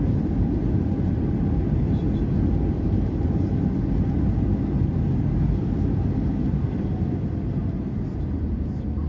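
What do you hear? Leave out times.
Inside an airliner cabin during the landing rollout, a loud, steady rumble of jet engines and wheels on the runway.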